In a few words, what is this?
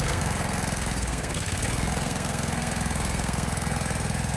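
tractor engine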